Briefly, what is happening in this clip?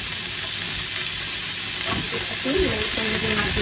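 Choy sum stalks sizzling in hot oil in a stainless steel wok while being stir-fried, with scrapes and knocks of a nylon spatula against the pan.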